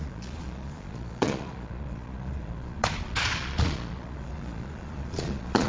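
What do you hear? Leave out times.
Sharp, irregular smacks of baseballs hitting catchers' mitts, about eight of them, some in quick pairs, over a steady low rumble.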